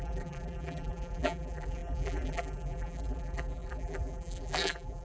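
Metal soil scoop clinking and scraping against a rock while peat is packed into its crevices, a few scattered clicks with one louder knock near the end, over a steady low hum.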